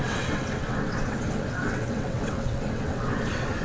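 Steady trickle of water from an aquarium filter under a low, even hum, with a brief click at the start.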